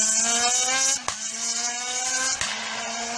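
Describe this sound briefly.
Renault Clio R3 rally cars' naturally aspirated two-litre four-cylinder engines at high revs on a stage, climbing and dropping in pitch through gear changes and braking.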